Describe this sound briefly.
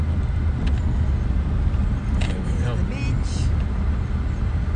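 Car cabin noise while driving slowly: a steady low rumble of the engine and tyres on the road, heard from inside the car.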